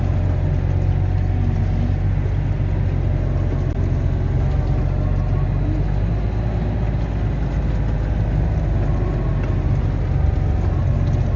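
Mini excavator's diesel engine running steadily, heard close up from the operator's seat while the machine holds a round hay bale up on its spear.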